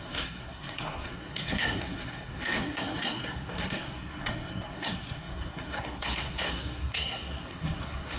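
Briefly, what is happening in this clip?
Irregular light clicks, clinks and knocks of metal parts being handled and worked into place while exhaust pipes and clamps are fitted on a car.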